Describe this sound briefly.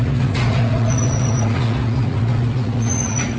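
Garage door opener's electric motor humming steadily as it drives the sectional door down, with a few brief clacks from the door rolling in its tracks. The door runs all the way closed without reversing, its safety sensors now realigned to see each other.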